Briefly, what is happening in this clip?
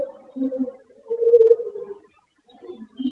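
A pigeon cooing, a series of short low coos picked up faintly by the lecturer's microphone.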